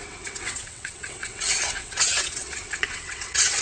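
A stir stick mixing magenta-tinted epoxy resin in a paper cup: faint scraping and light taps against the cup wall, a little louder in the second half.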